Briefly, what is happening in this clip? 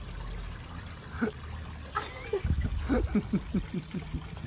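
Water trickling and splashing in an above-ground pool, fed by the pool's return jet.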